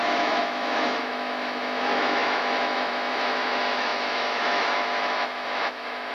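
A faint, steady hum made of several held tones, with no sharp events.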